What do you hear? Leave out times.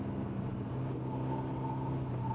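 Triumph rally car's engine heard from inside the cabin while driving a course.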